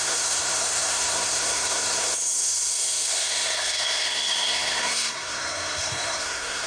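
A 1x30 belt sander runs steadily. About two seconds in, a twist drill's point is pressed against its Norton Blaze abrasive belt and ground for about three seconds, a higher, hissing grind, then lifted off. This is a finishing pass on the drill's cutting edge and relief during hand sharpening.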